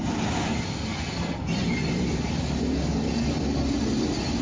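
Small diesel shunting locomotive hauling a passenger coach, approaching with a steady low engine and wheel rumble that grows louder.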